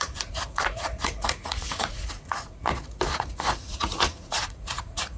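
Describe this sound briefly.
Foam ink-blending tool dabbed and swiped along the edges of a piece of paper, inking the edges dark.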